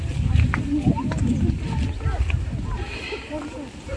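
Footsteps of a group walking through tall grass, over a low, uneven rumble on the microphone, with faint voices now and then.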